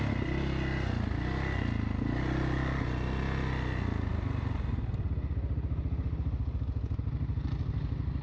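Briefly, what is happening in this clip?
ATV engine running while riding a trail, its pitch rising and falling with the throttle, with clattering from the machine over rough ground.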